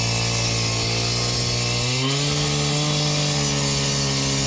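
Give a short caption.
Power saw running steadily.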